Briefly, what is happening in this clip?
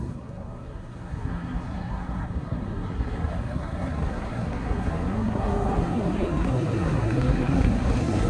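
ATV engine running steadily under load.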